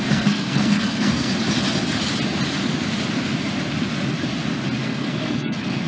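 Freight train passing close by: boxcars and centerbeam lumber flatcars rolling along, a steady noise of steel wheels on the rails.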